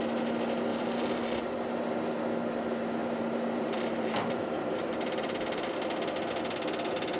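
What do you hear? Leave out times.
Old hand-cranked corn sheller being turned, giving a fast, steady mechanical rattle.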